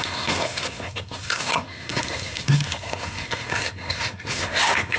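A cardboard sleeve being opened and slid off a plastic caliper case: light rustles and taps, then a louder scraping rustle near the end.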